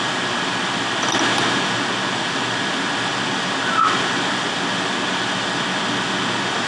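Computer mouse clicking a few times over a steady low hiss: one click about a second in and another at the very end. A short faint chirp comes about halfway through.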